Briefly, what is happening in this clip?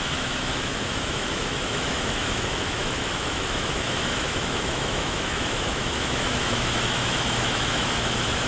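Electric motor and propeller of an 80-inch-wingspan RC Tiger Moth model running steadily in flight, a low even hum under a heavy rush of wind over the onboard camera's microphone.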